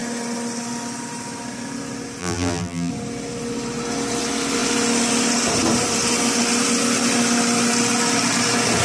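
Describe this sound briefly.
Trailer-mounted concrete pump running.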